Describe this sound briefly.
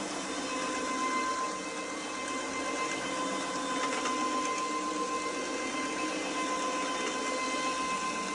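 Renovator carpet brushing machine running steadily as it is pushed across carpet: an electric motor with a constant whine over the rumble of its brushes on the pile.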